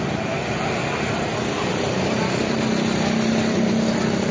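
Road traffic noise, with one engine's hum growing louder about one and a half seconds in and easing off near the end as a vehicle passes.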